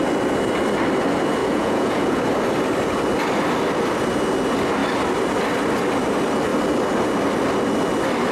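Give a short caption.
Budd-built R32 subway car running at speed through a tunnel, heard from inside the front car: a steady loud rumble and rattle of wheels on rail, with a thin high steady whine running underneath.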